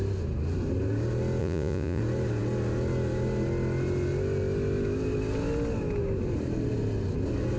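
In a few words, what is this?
race car engine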